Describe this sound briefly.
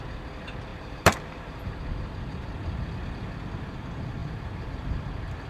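Military Humvee diesel engine running with a steady low rumble.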